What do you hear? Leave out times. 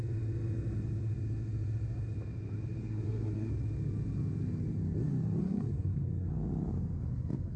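Motorcycle engines running.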